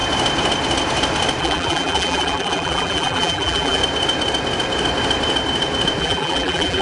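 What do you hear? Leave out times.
Heritage diesel locomotive engine idling close by.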